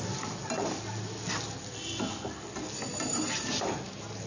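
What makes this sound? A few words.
stirring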